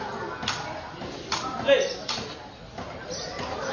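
Three sharp knocks of a sepak takraw ball being struck, about a second apart, over low spectator chatter.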